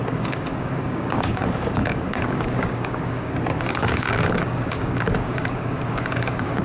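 A small Morkie dog moving and pawing about on bed covers: irregular rustles and light scratching clicks, with a longer rustle about halfway through. A steady low hum runs underneath.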